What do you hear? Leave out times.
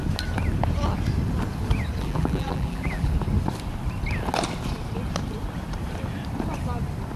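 Cricket net practice: scattered sharp knocks of a leather cricket ball off a bat and into the net over a steady low rumble, with faint distant voices.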